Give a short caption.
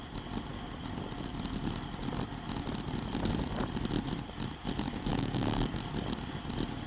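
Wind rushing over a bike-mounted camera's microphone.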